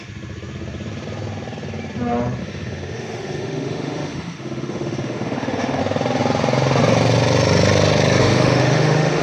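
A passing motor vehicle's engine grows louder, peaks about seven and a half seconds in, then eases off, with a brief pitched call-like sound about two seconds in.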